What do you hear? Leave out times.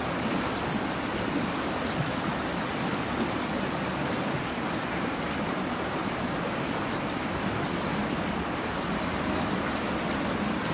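Steady rushing outdoor background noise, even throughout.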